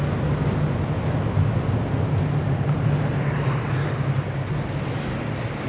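A yacht transporter ship under way at sea: a steady low drone from the ship, with wind on the microphone and the wash of the sea along the hull.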